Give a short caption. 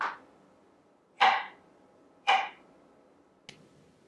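Chef's knife chopping avocado on a cutting board: about six sharp knocks with a brief ringing tone, four in quick succession.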